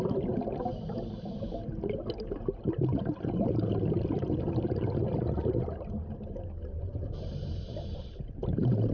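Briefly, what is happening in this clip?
Scuba diver breathing through a regulator underwater, five slow breaths: each a short hiss on the inhale.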